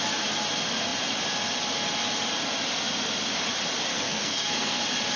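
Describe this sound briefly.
Steady hissing ambience of a car factory.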